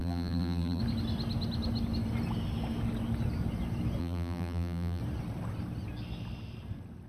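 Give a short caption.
A steady low drone and rumble under scattered short, raspy, high-pitched bird calls.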